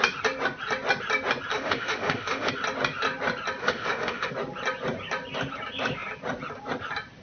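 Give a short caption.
Bellows of a bee-hive smoker pumped rapidly and rhythmically, each squeeze a rasping puff of air, fanning the smoker's fuel of dried orange peel and wood scraps into flame.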